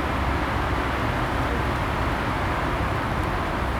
馬山, Jinsha Township - Forest and Wind
Forest and Wind, next to the parking
Zoom H2n MS+XY
金門縣 (Kinmen), 福建省, Mainland - Taiwan Border